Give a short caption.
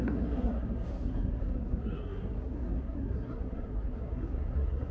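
Road traffic on a busy city street.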